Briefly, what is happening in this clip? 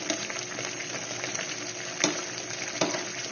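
Fried tilapia cooking in a frying pan of black-bean (tausi) sauce, the sauce giving a steady sizzle. A metal ladle clinks against the pan a few times as sauce is spooned over the fish.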